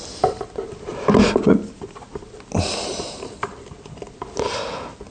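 Handling noise from speaker cabinet panels being fitted together during gluing: a few knocks, the loudest about one and a half seconds in, and short rubbing noises.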